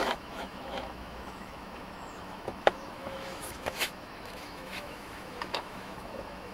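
A handful of short, light clicks and knocks scattered over a faint steady background hiss, from the camcorder being handled as it is tilted up and refocused.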